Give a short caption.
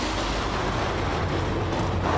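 Heavy goods lorry passing close by, its diesel engine running with a deep, steady rumble and loud tyre noise.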